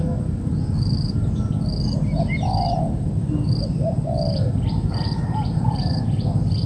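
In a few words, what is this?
dove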